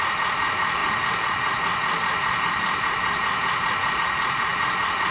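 ESU model-locomotive sound decoder playing the idling diesel engine of a class 246 locomotive through its small onboard loudspeaker: a steady hissing run with a steady high tone in it.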